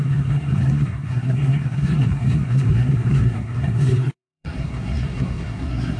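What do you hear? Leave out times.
Lifted Ford Ranger pickup's engine idling steadily, with a low, even hum.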